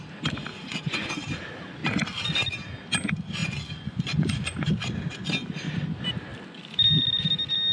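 Metal digging shovel chopping and scraping into hard, dry soil in a run of sharp, irregular clinks and thuds. About six and a half seconds in, a pinpointer probe (a Garrett Pro-Pointer) pushed into the hole gives a loud, steady high beep lasting over a second, signalling that the metal target is still in the hole.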